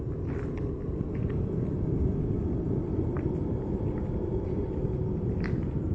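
Steady low rumble with no clear pitch, with a few faint clicks scattered through it.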